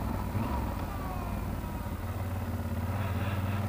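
Yamaha XT1200Z Super Ténéré's parallel-twin engine running at low revs at slow riding speed, its note steadying and rising slightly about halfway through as the bike pulls along.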